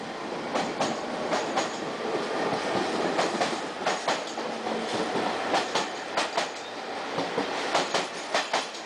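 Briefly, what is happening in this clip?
Subway train cars running past along the station platform, a steady rumble with the wheels clacking over rail joints in quick pairs and groups of clicks.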